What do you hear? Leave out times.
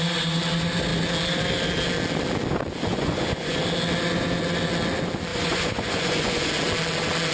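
Multirotor drone's electric motors and propellers running in flight, heard from the onboard camera.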